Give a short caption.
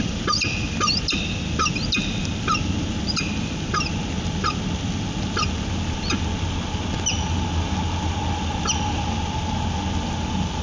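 Peregrine falcon calling.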